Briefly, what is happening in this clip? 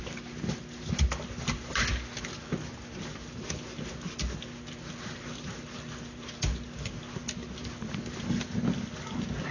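A towel rubbing a wet dog dry, with scattered knocks and taps.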